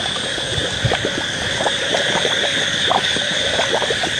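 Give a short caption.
Frogs and insects calling over a waterlogged field.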